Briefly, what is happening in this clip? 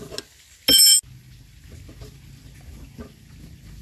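Small metallic clicks and scrapes of a wrench and fingers turning the adjuster nut on a motorbike's rear drum-brake rod, setting the brake after new brake shoes are fitted. Two sharp ringing metal clinks stand out.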